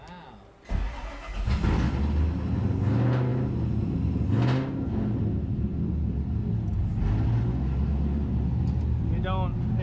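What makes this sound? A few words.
car engine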